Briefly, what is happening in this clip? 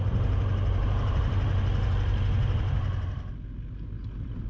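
Toyota LandCruiser 200 Series V8 driving along a bumpy bush track.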